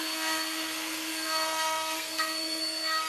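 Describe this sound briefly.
Plunge router running at speed, its bit cutting a lock mortise into the edge of a wooden door: a steady whine whose strength wavers as the bit is fed into the wood.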